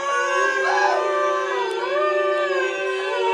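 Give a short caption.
A group of voices singing long sustained 'om' tones together, each held for as long as the singers can.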